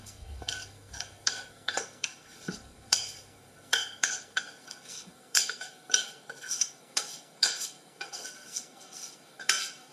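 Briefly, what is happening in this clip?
Small metal utensil scraping and tapping inside a stainless-steel saucepan, scooping food out onto a plate.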